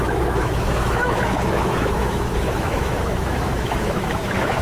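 Lakeshore ambience: a steady low rumble with a wash of water-like noise and faint, distant voices.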